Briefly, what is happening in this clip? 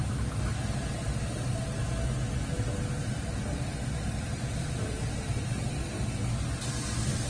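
Tap water running steadily into a cooking pot, filling it to cover soaked red beans.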